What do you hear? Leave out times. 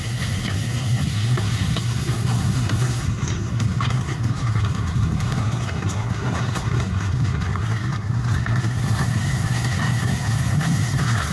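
Steady low drone of a running motor, engine-like, growing slowly louder.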